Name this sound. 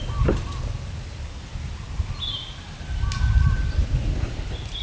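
animal calls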